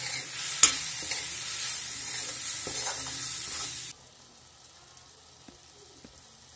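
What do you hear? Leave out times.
Onion-tomato masala with freshly added ground spices sizzling in a dark iron kadhai while a spatula stirs and scrapes it, with one sharp knock of the spatula on the pan.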